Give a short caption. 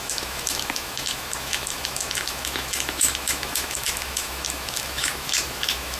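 Kitten eating from a ceramic bowl.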